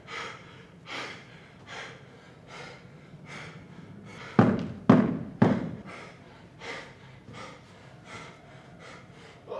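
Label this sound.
breathing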